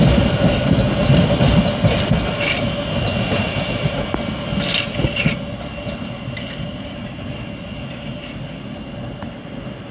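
Oslo Metro MX3000 train running away along the track, its wheel and rail noise fading over about six seconds, with scattered clicks and a steady tone under the rumble.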